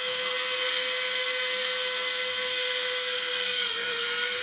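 Tamiya Electric Handy Drill, a small battery-powered hobby drill with a geared-down motor, running at a steady pitch while its 2 mm bit drills through a plastic part. The pitch dips briefly about four seconds in as the bit works through the plastic, then recovers.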